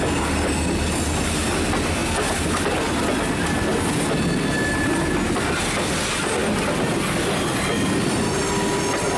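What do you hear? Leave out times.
A freight train of open-top coal hopper cars rolling past at close range: a steady rumble and clatter of steel wheels on rail, with short wheel squeals coming and going.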